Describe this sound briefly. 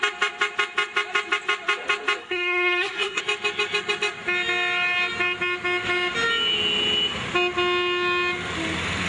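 Horns of a truck convoy honking together.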